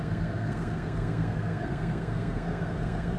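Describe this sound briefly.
Steady low drone inside the cabin of an old Ford Explorer driving at about 30 mph on an unplowed, snow-covered road: engine hum mixed with tyre and road noise.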